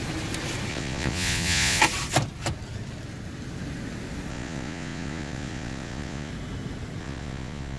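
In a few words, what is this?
car door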